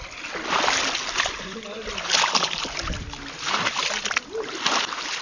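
Legs wading through thigh-deep swamp water, splashing and sloshing with each stride, about four strides surging roughly every second and a half.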